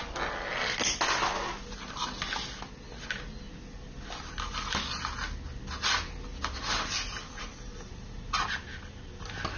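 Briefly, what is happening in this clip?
Hand handling a 3D-printed plastic controller box on a cutting mat: scattered clicks and knocks.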